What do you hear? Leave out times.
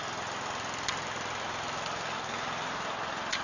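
Steady outdoor background noise.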